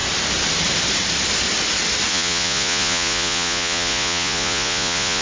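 Steady rain falling, an even hiss with no breaks, swelling slightly midway.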